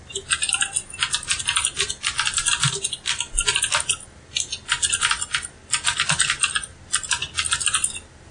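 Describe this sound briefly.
Typing on a computer keyboard: quick runs of key clicks broken by short pauses.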